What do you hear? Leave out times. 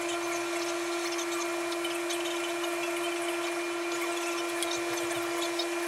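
A steady electrical hum at one fixed pitch, with faint scattered ticks and rustles of wire being handled with pliers.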